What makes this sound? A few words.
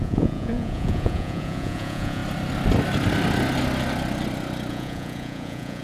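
ATV engine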